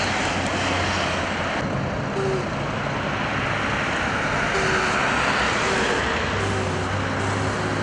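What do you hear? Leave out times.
Road traffic: vehicles driving past one after another, each swelling and fading over a steady road noise, with a few sudden jumps in the sound.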